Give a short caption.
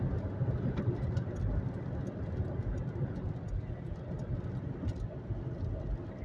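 Road noise inside a moving car's cabin.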